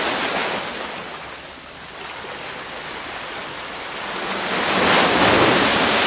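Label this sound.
ocean waves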